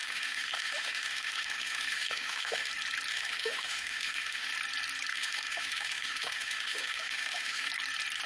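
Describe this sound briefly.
Small village fountain: water splashing and trickling steadily, with many small drips plinking through it.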